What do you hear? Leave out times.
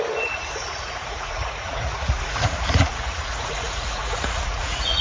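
Steady rush of running river water.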